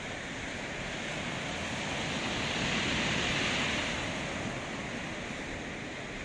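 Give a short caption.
Sea surf breaking on the shore.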